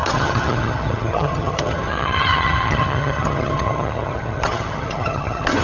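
Badminton rackets striking a shuttlecock in a rally, several sharp cracks spaced irregularly about one to three seconds apart, over a murmur of spectators' voices.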